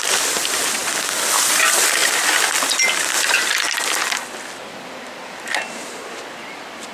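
Footsteps crackling and swishing through tall dry grass and weeds, stopping about four seconds in. A single sharp click about five and a half seconds in.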